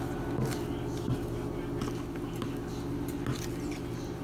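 A wooden spoon scraping thick batter out of a plastic mixing bowl, giving a handful of sharp, irregular taps against the bowl, over a steady low hum.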